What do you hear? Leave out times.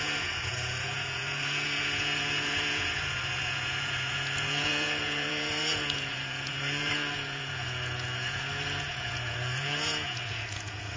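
Snowmobile engine running on the move, its pitch rising and falling again and again as the throttle is opened and eased, over a steady rushing noise.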